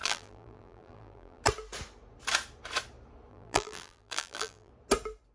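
Homemade 3D-printed high-pressure-air foam dart blaster with a Cosmic Nomad HPA core and MJ-VO3 air valve firing several sharp shots in quick, uneven succession until it runs out of darts. The firing parts are working well.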